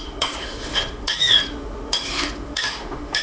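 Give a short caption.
A utensil scraping and clinking against a bowl as a sour cream and egg mixture is spooned in, with many irregular clicks and knocks. A steady low hum runs underneath.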